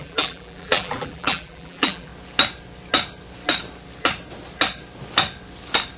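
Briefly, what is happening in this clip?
Hammer driving steel rebar pins into gravel to anchor the foot plate of a turnbuckle brace.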